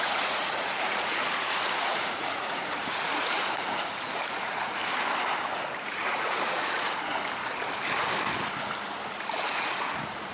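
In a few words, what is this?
wind and waves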